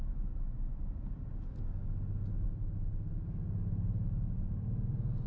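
Road and engine noise inside the cabin of a moving 2020 Kia Stinger GT: a steady low rumble, with the engine hum growing stronger about halfway through.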